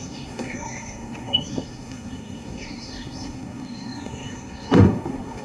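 Birds chirping over quiet outdoor ambience with a faint steady hum, and a single sharp thump about five seconds in.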